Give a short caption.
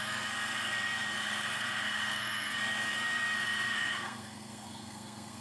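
Home-built CNC lathe machining brass bar, with a steady motor whine over a low hum.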